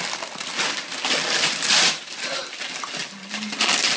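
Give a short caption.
Christmas wrapping paper being crinkled and torn off a present.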